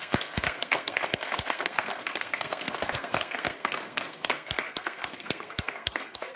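Audience applauding, with many hands clapping densely and then thinning out near the end.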